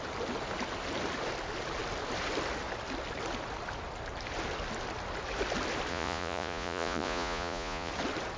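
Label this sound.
water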